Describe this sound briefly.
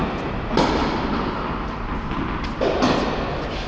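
Tennis balls being struck by rackets and bouncing during a rally on an indoor court: a string of sharp pops, each ringing briefly in the large hall.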